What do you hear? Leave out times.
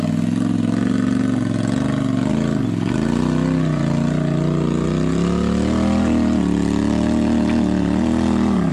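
Off-road buggy engine revving in repeated throttle bursts as it crawls up a rocky ledge, its pitch rising and falling.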